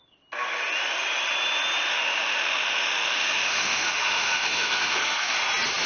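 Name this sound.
circular saw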